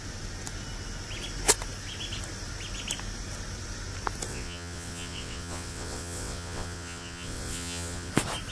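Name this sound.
duckling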